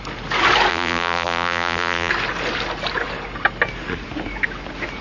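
Splashing water, a rush that starts about half a second in, lasts about two seconds and fades, then a few faint clicks and knocks.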